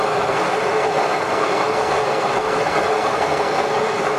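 Manual lathe running at about 720 rpm while its tool takes a light facing finish pass across the end of the spinning part: a steady machine hum with a constant tone.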